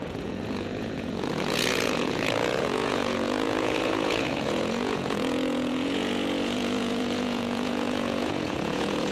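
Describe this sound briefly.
Dirt bike engine running hard across sand, its pitch rising and falling with the throttle.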